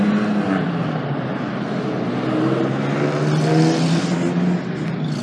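Car engine running close by over general traffic noise, its low note rising a little and growing louder toward the middle before easing off.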